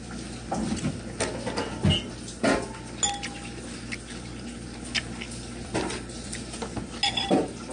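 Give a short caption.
Metal fork and spoon clinking and scraping against a ceramic soup bowl: a dozen or so irregular clinks, a few with a brief ring.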